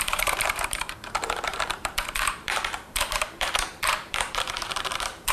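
Mechanical keyboard keys typed in fast, irregular flurries of clicks, with a few brief pauses.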